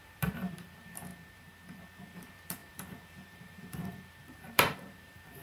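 Plastic K'nex rods and connectors clicking and snapping together as they are fitted by hand, in scattered faint clicks, with a sharper knock about four and a half seconds in.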